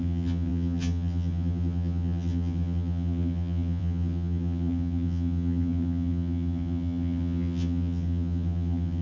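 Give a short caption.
Steady low rumble of a car driving along a highway, the road and engine noise heard from inside the car, with a few faint clicks.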